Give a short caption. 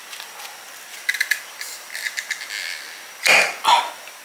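Glass jar of tomato sauce being opened by hand: small clicks and scrapes as the metal lid is twisted.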